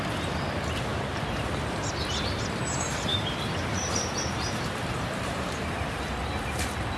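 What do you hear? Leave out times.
Birds chirping and calling at intervals over steady outdoor background noise.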